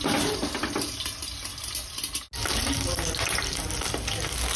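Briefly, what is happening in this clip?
Whole pointed gourds (parwal) sizzling as they fry in hot oil in a kadhai, with a steady hiss broken by a few knocks of the pan and its glass lid.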